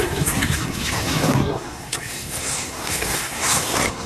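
Water lapping and splashing around a small inflatable fishing boat, with a low rumble that stops a little under two seconds in and a sharp click just after.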